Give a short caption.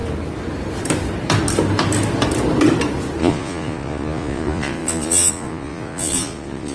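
Hand wrench working small suspension bolts loose under a car, metal on metal. Scattered clicks and knocks come first.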